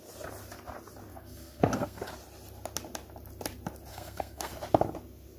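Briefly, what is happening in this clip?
A cellophane-wrapped cardboard chocolate box being handled and turned over: irregular crinkles, rustles and light knocks.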